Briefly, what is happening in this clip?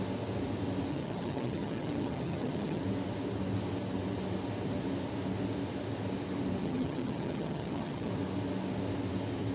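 Steady machine noise, a whooshing hum that keeps an even level throughout.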